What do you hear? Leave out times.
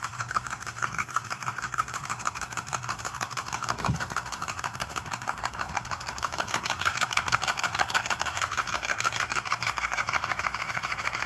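Tealight-heated pop-pop boat made from can aluminium, its boiler popping in a fast, even putter.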